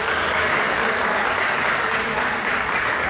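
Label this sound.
applause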